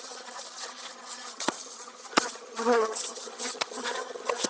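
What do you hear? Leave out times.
Honeybee swarm humming steadily as thousands of bees crawl into their new hive. Now and then a single bee buzzes loudly close by, its pitch wavering.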